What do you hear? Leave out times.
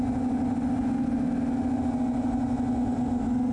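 Racing quadcopter's brushless motors and 5-inch propellers whining in flight.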